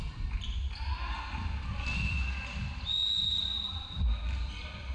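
Referee's whistle blown once, a steady high note lasting about a second and a half, over low thuds in a large hall. A single heavy thump, the loudest sound, comes near the end of the whistle.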